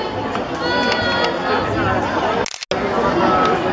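Crowd of spectators chattering, many voices overlapping, children among them. The sound cuts out completely for a moment about two and a half seconds in.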